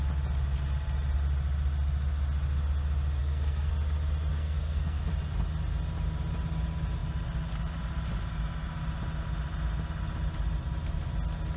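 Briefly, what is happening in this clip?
Vehicle engine and road noise heard from inside the cab while driving, a steady low drone.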